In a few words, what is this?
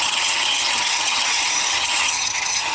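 angle grinder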